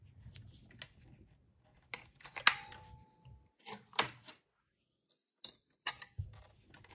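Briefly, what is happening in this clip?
Small screwdriver working screws out of a plastic Seiza Blaster toy's shell, with runs of quick ticking clicks. Between them come scattered clicks and knocks of the hard plastic parts being handled.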